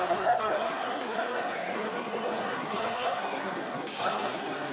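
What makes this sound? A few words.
voices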